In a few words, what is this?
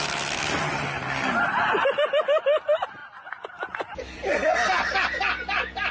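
laughter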